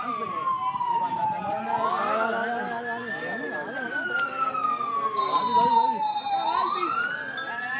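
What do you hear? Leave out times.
A wailing siren.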